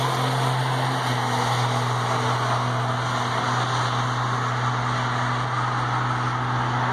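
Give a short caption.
Diesel pickup trucks racing down a drag strip, engines running hard under full throttle.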